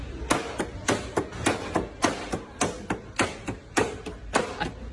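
Hammer striking a wooden crate in a steady run of about ten sharp blows, a little under two a second.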